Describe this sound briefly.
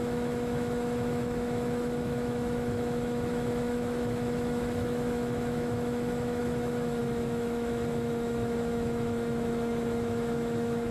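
Electric motor and propeller of a Falcon Evo FPV flying wing droning at a steady cruising throttle, heard from on board the plane along with wind rush.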